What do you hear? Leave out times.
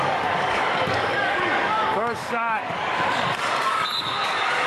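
Basketball bouncing on a hardwood gym floor during play, with a steady din of player and crowd voices throughout and scattered sharp knocks.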